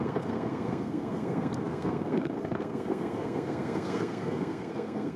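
Steady rushing of blizzard wind on the microphone, with a Mercedes G-Class off-roader's engine driving through deep snow mixed in beneath it.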